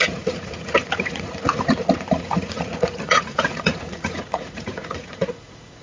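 A whisk beating thin batter in a plastic mixing bowl: faint, quick, irregular clicks and scrapes against the bowl that stop about five and a half seconds in.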